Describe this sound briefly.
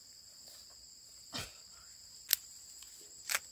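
Insects chirring steadily at a high pitch, under scattered sharp rustles and knocks as cassava plants and roots are pulled up and handled.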